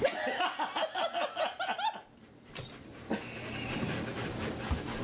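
Dogs panting heavily and steadily, with a quick run of short pitched sounds through the first two seconds.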